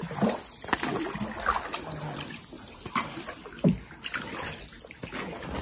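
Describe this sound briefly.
Water splashing and trickling around a canoe moving through the water, with scattered knocks.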